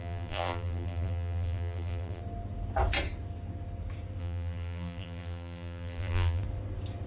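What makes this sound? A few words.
spoon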